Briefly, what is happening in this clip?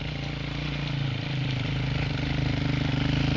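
Trail motorcycle climbing a rough stony lane toward the listener.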